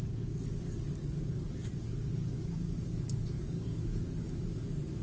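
Steady low rumble inside the cabin of an Airbus A330-300 airliner taxiing: engine and rolling noise carried through the fuselage.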